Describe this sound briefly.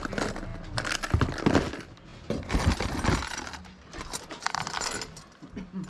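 Rummaging through clutter: plastic boxes and other objects being handled and shifted, giving an irregular run of knocks, clatters and rattles.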